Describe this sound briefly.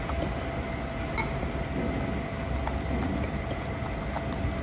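Metal fork clinking and tapping against a small ceramic bowl while food is scooped.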